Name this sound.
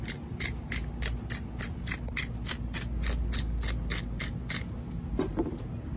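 spice grinder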